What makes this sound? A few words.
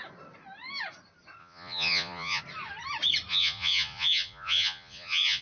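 parakeet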